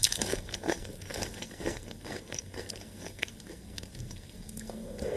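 Close-up chewing and crunching of chocolate cereal balls in milk, with many short crackly bites. A metal spoon scoops from a glass bowl, and a spoonful is taken near the end.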